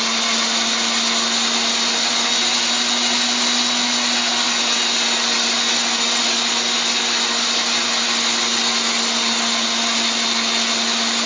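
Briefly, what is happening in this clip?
Lathe tool post grinder running steadily at one pitch, its wheel grinding a diameter on a hardened steel R8 arbor with a continuous grinding hiss.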